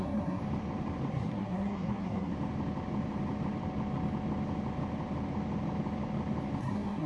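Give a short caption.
Cummins ISL9 inline-six diesel engine of a 2011 NABI 416.15 (40-SFW) transit bus running steadily, heard from inside the bus, with a deep hum and a faint steady whine and no change in engine speed.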